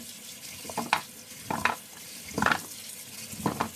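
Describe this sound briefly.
Kitchen tap running into a stainless-steel sink as carrots are rinsed by hand under it, with frequent knocks of carrots set down on the steel.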